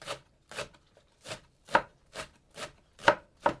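Kitchen knife chopping green onions on a wooden cutting board: a steady series of sharp knocks, about two a second, two of them louder than the rest.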